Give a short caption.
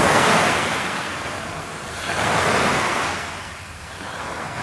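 Ocean surf.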